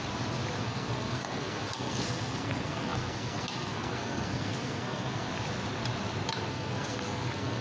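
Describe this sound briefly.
Coconut-milk curry bubbling in an aluminium pot on a gas burner while a metal spoon stirs it, clicking against the pot now and then. Under it runs a steady hiss.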